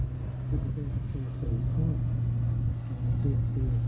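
Steady low drone of a river paddle boat's engine running under way, with a person's voice speaking quietly over it in short patches.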